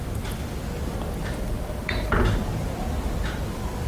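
Metal spoon scraping and tapping against a steel strainer while pressing boiled tamarind through it for pulp: scattered light clicks, the loudest a pair about two seconds in.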